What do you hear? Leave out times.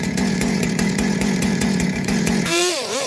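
Husqvarna two-stroke chainsaw running unloaded.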